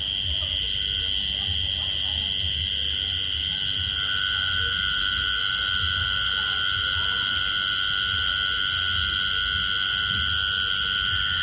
Koforidua, Ghana - Amphibian Chorus, Ghana.
Variations of amphibian acoustic phenomena documented in Ghana. Specific species will be identified and documented off and onsite. Acoustic Ecologists are invited to join in this research.
*This soundscape will keep memory of the place as biodiversity is rapidly diminishing due to human settlements.
Recording format: Binaural.
Date: 22.08.2021.
Time: Between 8 and 9pm.
Recording gear: Soundman OKM II with XLR Adapter into ZOOM F4.
Eastern Region, Ghana